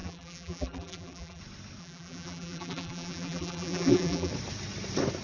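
Nissan Patrol's engine running under load as it drives out of muddy water, growing louder from about two seconds in to a peak about four seconds in, with a few short knocks near the start.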